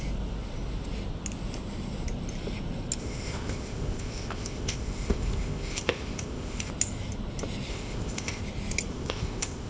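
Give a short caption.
Balisong (butterfly knife) being flipped: irregular metallic clicks and clacks as the swinging handles knock together and against the blade.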